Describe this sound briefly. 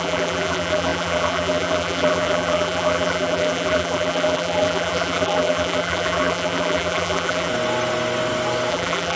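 Bridgeport milling machine running, its cutter milling the rear sight dovetail into a 1911 pistol slide. A steady whine over a hiss.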